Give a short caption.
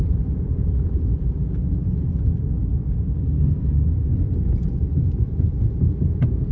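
Car driving along a road, heard from inside the cabin: a steady low rumble of engine and tyre noise.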